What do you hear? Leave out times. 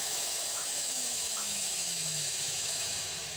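Corded electric drill running at speed, spinning a water pump's magnet rotor in its chuck.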